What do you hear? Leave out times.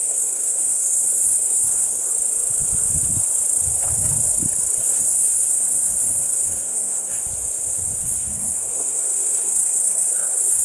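A steady, high-pitched chorus of insects singing in the meadow grass.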